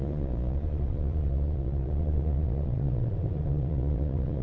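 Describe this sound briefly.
Scania P410 truck's diesel engine heard from the cab, pulling away and climbing through the gears, its pitch rising in steps with each shift.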